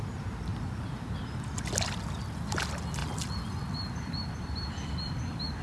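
A hooked trout splashing briefly at the surface, two or three times, over a steady low rumble.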